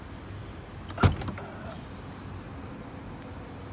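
Trunk latch of an Audi S4 releasing with a single sharp clunk about a second in, followed by the manual trunk lid swinging up.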